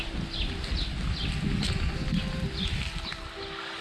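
Footsteps of a person walking along a stream bank, heavy thuds about three a second with brushing through vegetation, picked up close by a body-worn camera; they stop near the end. Faint high chirps repeat above them.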